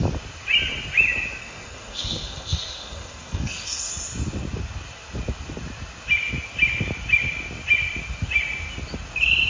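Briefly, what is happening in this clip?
Small birds calling in many short, high chirps that come in quick runs.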